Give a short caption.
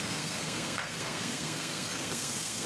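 Chip-N-Saw sawmill line running steadily: a loud, continuous hiss and clatter from the machinery and chain conveyors carrying sawn boards, with a few sharp knocks.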